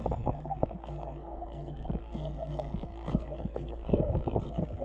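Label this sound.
water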